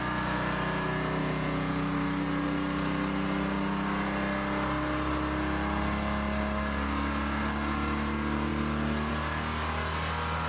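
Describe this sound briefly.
Turbocharged engine running hard under load on an engine dynamometer.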